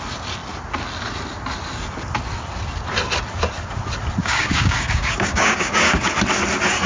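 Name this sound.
scrub brush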